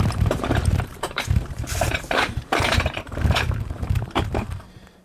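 Irregular knocks and clatter over a low rumble, stopping about four and a half seconds in: the rebuilt engine-and-transmission assembly being shifted into place on concrete.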